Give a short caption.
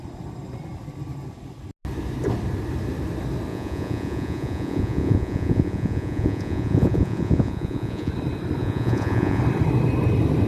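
Tram running on its rails: a continuous low rumble.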